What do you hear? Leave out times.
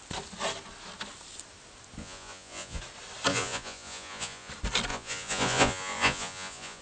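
A plywood panel being handled and fitted into a wooden door opening: wood knocking against wood.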